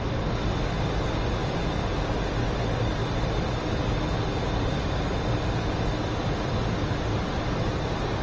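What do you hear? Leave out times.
Steady rush of airflow and engine noise inside a Boeing 737NG flight deck on final approach.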